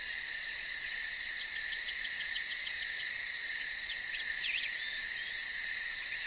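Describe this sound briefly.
Forest ambience: a steady, dense insect chorus with a fast, even high pulsing.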